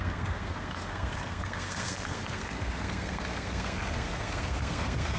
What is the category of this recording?
Sound effects > Vehicles